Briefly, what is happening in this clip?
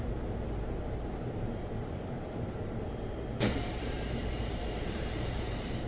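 Inside a JR Central 373 series electric train car: a steady low hum.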